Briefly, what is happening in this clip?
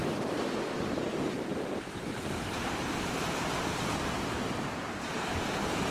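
Wind buffeting the microphone over the rush of river water, rising and falling in swells with no clear engine note.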